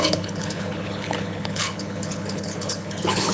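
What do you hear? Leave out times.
Steel bowls, spoon and mixer jar clinking and scraping as soaked urad dal is scooped into a stainless-steel mixer-grinder jar, over a steady low hum.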